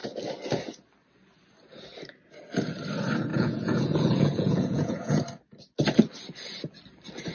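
A utility knife blade slicing along the packing tape of a cardboard box, a sustained scraping cut lasting a few seconds. Near the end come sharp clicks and crinkling as the box is opened and its plastic wrapping is handled.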